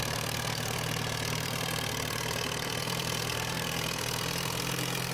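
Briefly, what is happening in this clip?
Antique tractor engine running hard while pulling a weight-transfer sled.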